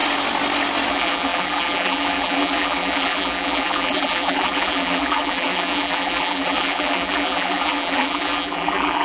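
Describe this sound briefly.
An electric grinding wheel for shaping young coconuts runs with a steady hum.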